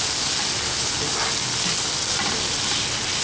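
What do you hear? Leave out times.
Diced boiled pork, with garlic and onion, sizzling in hot oil in a pan as it browns. A spatula stirs it throughout, with short scrapes and taps against the pan.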